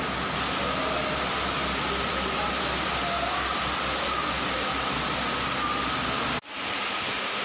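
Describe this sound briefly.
Steady rushing, water-like noise of aquarium filtration and aeration, with a low hum and faint voices in the first part.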